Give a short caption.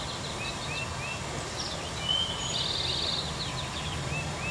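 Small birds calling.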